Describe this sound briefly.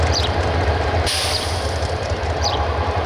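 Diesel-hauled train running along the track.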